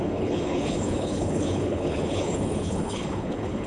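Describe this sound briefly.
Diesel-hauled passenger train passing over a steel girder rail bridge.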